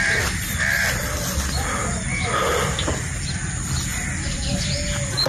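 Birds calling in short, scattered calls, with one sharp knock about five and a half seconds in.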